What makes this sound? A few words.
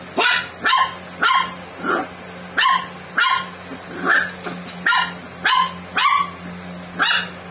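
dog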